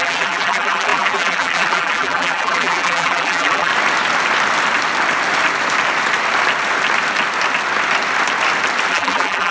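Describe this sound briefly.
Theatre audience applauding.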